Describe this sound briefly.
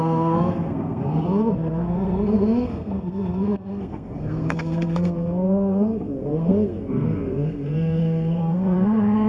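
Losi 5ive T's two-stroke gas engine on its break-in run, repeatedly revving up and dropping back as the truck is driven. Between bursts of throttle it settles to a steady idle, which the owner finds a little high and in need of low-end adjustment.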